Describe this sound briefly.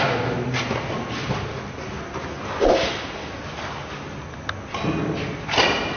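Badminton rackets striking a shuttlecock in a doubles rally.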